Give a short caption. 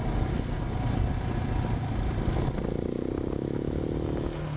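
Wind buffeting the microphone over the KTM 690 SMC's single-cylinder engine running under way on the motorcycle.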